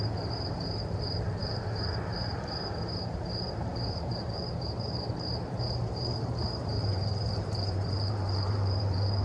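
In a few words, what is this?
insect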